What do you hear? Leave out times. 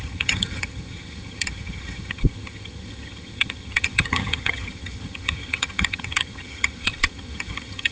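Rain and wet brush striking a GoPro Hero 2's waterproof housing as it is carried through the woods.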